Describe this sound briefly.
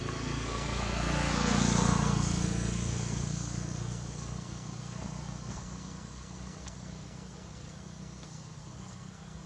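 A motor vehicle passing by.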